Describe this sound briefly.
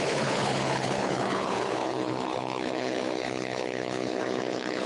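Several racing ATV (quad bike) engines revving hard as the quads race past. Their pitch rises and falls through the gears and throttle changes.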